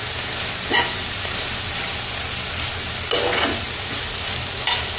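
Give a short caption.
Metal spoon scraping and stirring scrambled egg with onion and tomato in a stainless steel frying pan.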